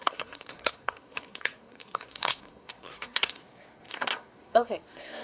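Clear plastic packaging crinkling and crackling in the hands as a small eraser figure is taken out, an irregular run of short, sharp crackles and clicks.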